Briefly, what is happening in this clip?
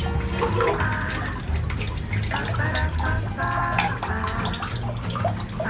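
Water splashing and sloshing in a tub as a pet monkey swims, with a run of short, high-pitched squeaks over it.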